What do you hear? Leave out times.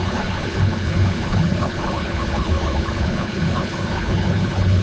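Bambu Lab X1 Carbon 3D printer running a print: stepper-motor whine that wavers in pitch as the print head moves, over a steady fan and motor hum.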